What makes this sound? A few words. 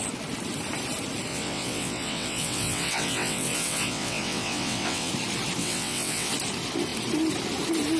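bicycle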